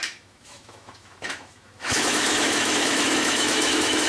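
Yamaha Blaster 200cc two-stroke single in a Yamaha Big Wheel being kick-started: after a couple of short clatters it catches on the first kick about two seconds in and runs steadily with a rapid, even beat. This is the engine's first start after a new piston and cylinder were fitted to cure its low compression.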